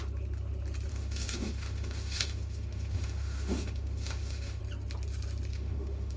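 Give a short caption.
Hands unwrapping a small item from its packaging: light rustling and tearing, with a few sharp clicks.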